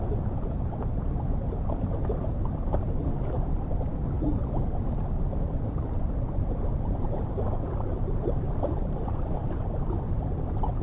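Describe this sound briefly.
Muffled underwater ambience: a steady low rumble of moving water, with faint scattered crackles.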